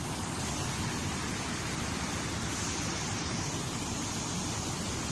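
Steady rushing of muddy floodwater in a jungle stream channel: a constant, even hiss with no change in level.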